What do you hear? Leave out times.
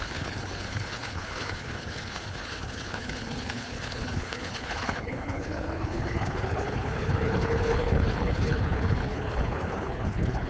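Electric mountainboard rolling along a paved path: its pneumatic tyres rumble on the surface under a faint electric motor whine.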